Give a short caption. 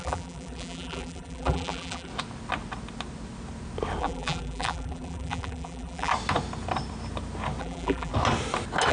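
Scattered light clicks and taps of small metal J brackets and hardware against a plastic grille shell as they are fitted by hand and finger-tightened.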